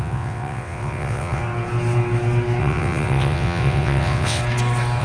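Chevy HHR SS idling with the hood up: a steady low hum with several steady tones above it, a little louder from about two seconds in.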